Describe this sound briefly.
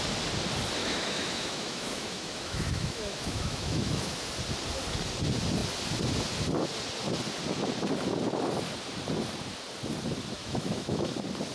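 Wind buffeting the microphone in uneven low rumbles, over a steady hiss of wind through grass.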